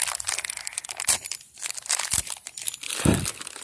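Plastic bags crinkling as they are handled, a string of crackles with a couple of sharper loud cracks.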